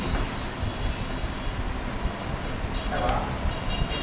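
A constant, uneven low rumble, with a man's voice heard briefly about three seconds in.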